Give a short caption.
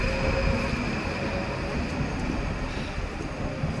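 Electric passenger train pulling out along the platform and running away into the distance. Its steady high whine and rolling noise fade as it draws off.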